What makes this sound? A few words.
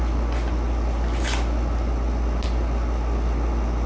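hum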